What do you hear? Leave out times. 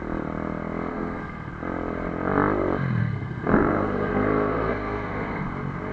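Motocross bike engine being ridden, revving up and easing off again and again, its pitch rising and falling with the throttle.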